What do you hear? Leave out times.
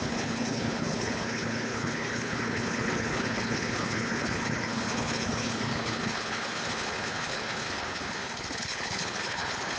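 Gas snowblower engine running steadily at a warmed-up idle.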